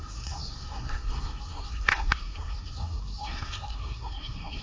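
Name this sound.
bird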